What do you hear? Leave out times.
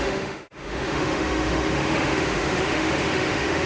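Heavy diesel engine running steadily at an even speed.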